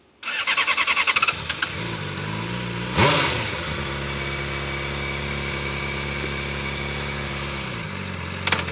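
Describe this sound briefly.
Honda CBR600RR inline-four engine being started.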